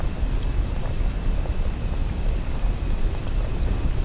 막걸리 만들기 과정 (시작 120시 후에) Rice wine fermentation (5th day)
막걸리 만들기 과정_(시작 120시 후에) Rice wine fermentation (5th day)
22 November 2020, 21:00